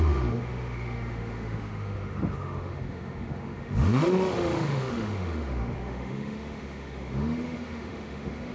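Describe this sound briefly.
Nissan GT-R R35's twin-turbo 3.8-litre V6 revved while parked, through an iPE remote-controlled valved performance exhaust. A string of about six quick throttle blips comes first.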